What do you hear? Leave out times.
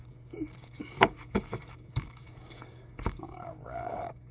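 Rigid plastic trading-card holders (top loaders) clacking against each other as a stack of cards is gathered and set down. There is a handful of sharp clicks.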